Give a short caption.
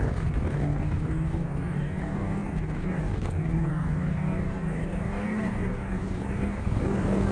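Polaris Rush 600 snowmobile's two-stroke twin engine running under way.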